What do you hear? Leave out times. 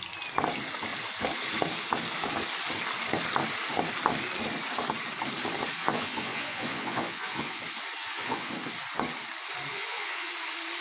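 Shallots and whole spices frying in hot oil in a kadai.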